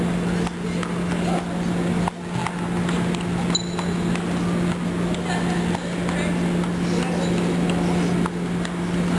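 Ping-pong ball clicking irregularly off a bare plywood board and paddles in a gymnasium, with children's voices in the background and a steady low hum.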